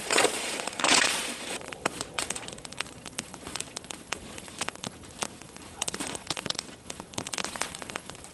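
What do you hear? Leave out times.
Wood campfire crackling, a steady run of small pops.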